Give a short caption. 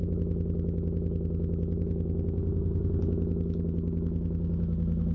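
A 2013 Ford F-150's 5.0L Coyote V8 idling steadily through its 3-inch Roush catback, just after a cold start.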